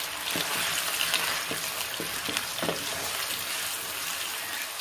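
Blended onion paste sizzling in hot olive oil in a kadai as it is stirred with a wooden spatula, with a few soft knocks of the spatula against the pan.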